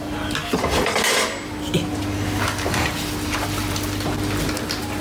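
Spoon clinking and scraping in a stainless-steel mixing bowl as a mixture is spooned and scraped into a piping bag. There is one brief, louder scrape about a second in. A steady low hum runs underneath.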